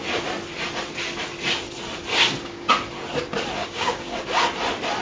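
Palette knife scraping and spreading oil paint across a stretched canvas in quick, irregular strokes.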